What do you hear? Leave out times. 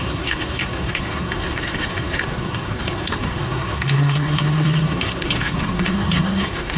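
Badgers chewing and crunching food: faint, irregular, rapid clicks of their eating, over a low steady hum.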